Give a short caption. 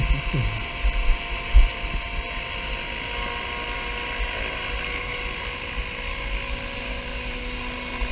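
Electric RC helicopter (550 size, 6S battery) spooling up and lifting off: a steady whine of the motor and gears with the hum of the rotors.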